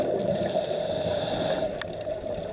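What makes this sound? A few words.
scuba regulator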